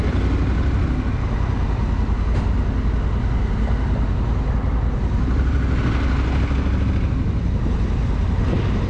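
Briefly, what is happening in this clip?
Motorcycle riding at town speed: the engine runs under steady road and wind noise on the bike-mounted microphone.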